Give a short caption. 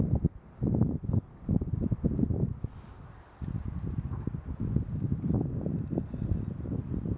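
Wind buffeting the microphone: a loud, irregular low rumble that swells and fades in gusts.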